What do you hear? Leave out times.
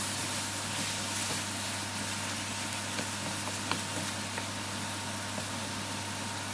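Diced chicken breast and onions frying in a pan with a steady sizzle, over a steady low hum. A few sharp knocks of a wooden spoon against the pan while stirring.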